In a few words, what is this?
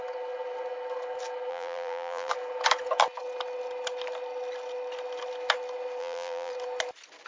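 machine hum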